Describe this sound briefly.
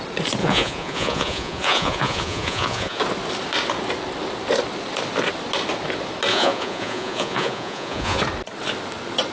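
A metal masher and spoon knock and scrape against an aluminium pot as boiled potatoes are mashed with butter.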